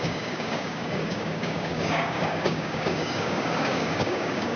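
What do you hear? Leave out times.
Electric trains rolling past over jointed track, wheels clicking.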